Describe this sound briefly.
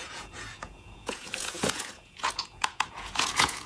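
Packaging being handled and opened by hand: cardboard and plastic crinkling and tearing in many short, irregular bursts.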